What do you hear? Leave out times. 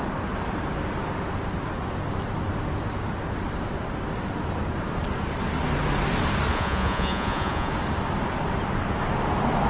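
Road traffic on a multi-lane city street: a steady wash of car and engine noise.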